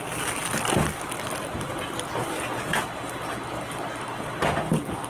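Plastic toy packaging rustling and crinkling as it is handled, with a few sharp knocks, the loudest about half a second in and two close together near the end.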